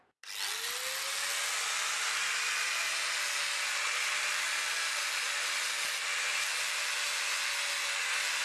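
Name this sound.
angle grinder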